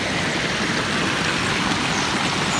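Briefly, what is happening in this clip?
Vydrica brook rushing steadily over a small weir, heard through several cuts. Later something swells past with a low hum and fades.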